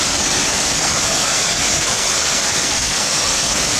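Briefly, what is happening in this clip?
Waterfall pouring into a rock plunge pool: a steady, loud rush of falling water.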